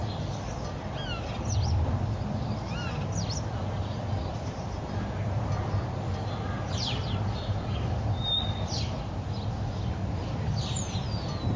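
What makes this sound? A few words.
birds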